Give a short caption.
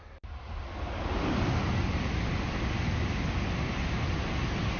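N700-series Shinkansen bullet trains passing through a station at speed.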